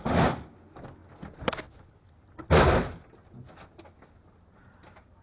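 A house door being opened and swung shut, with the loudest thud about two and a half seconds in and a few light clicks after it.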